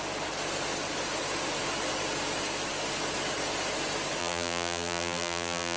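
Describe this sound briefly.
Large band sawmill running: a steady machinery drone with a low hum.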